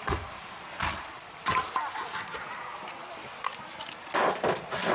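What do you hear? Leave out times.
A hatchet splitting short firewood logs into kindling on a wooden chopping block: a dozen or more sharp, irregular chops, often in quick pairs, with the wood cracking apart.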